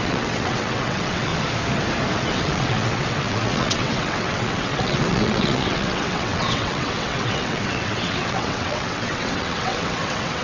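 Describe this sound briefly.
Steady rain falling, with low rumbles of thunder swelling several times.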